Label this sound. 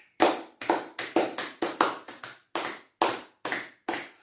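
tapping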